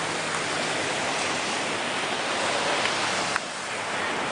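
Sea surf washing with wind on the microphone, an even rushing noise, with one brief click about three and a half seconds in.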